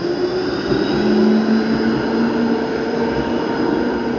Soundscapes > Urban
voice 1 14-11-2025 tram
What: Tram passing by sound Where: in Hervanta, Tampere on a cloudy day Recording device: samsung s24 ultra Purpose: School project
Rattikka, Tram, TramInTampere